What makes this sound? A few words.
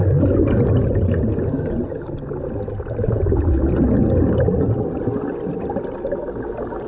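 diver bubbles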